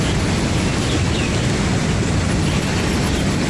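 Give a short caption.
Outdoor ambience: a steady low rumble with faint, short high chirps of birds now and then.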